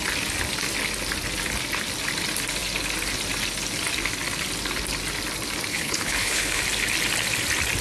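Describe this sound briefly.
Silver croaker fish pieces in a gram-flour masala coating deep-frying in hot oil.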